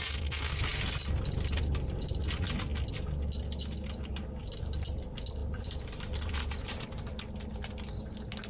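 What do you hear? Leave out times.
A cat eating from a raised ceramic bowl: many small clicks and clinks of food against the bowl and light crunching, over a steady low rumble.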